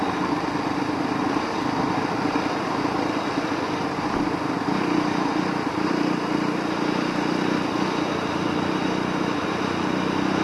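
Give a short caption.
A 2019 Yamaha WR450F's single-cylinder four-stroke dirt-bike engine running on the move.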